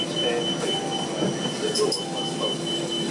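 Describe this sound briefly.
Inside an NFTA Metro Rail light-rail car as it comes to a stop.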